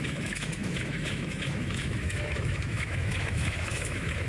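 A person running, footfalls and rustling gear over a steady low rumble of wind on the microphone.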